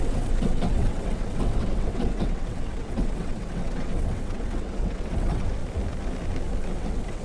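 Steady low rumbling noise with scattered faint crackles.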